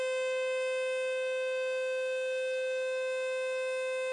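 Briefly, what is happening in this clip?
ASC T-121 outdoor warning siren sounding a steady alert signal: one loud, held pitch with a ladder of overtones and no rise or fall, swelling slightly in loudness now and then.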